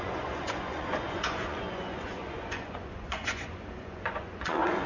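Webb Takisawa TSL-1000 D gear-head lathe running with a steady hum, with scattered clicks and one loud metallic clunk near the end as its control levers are worked.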